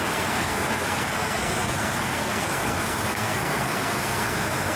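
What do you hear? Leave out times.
Steady rushing outdoor background noise, even and unchanging, with no animal calls standing out.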